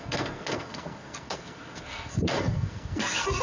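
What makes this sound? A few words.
door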